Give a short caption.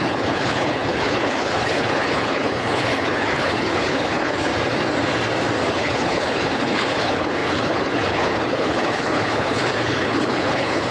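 Double-stack intermodal freight train's loaded well cars rolling past, with a loud, steady rumble and clatter of steel wheels on the rails that never lets up.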